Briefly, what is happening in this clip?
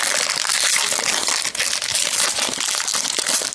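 A foil-lined trading card pack wrapper crinkling as it is torn open by hand.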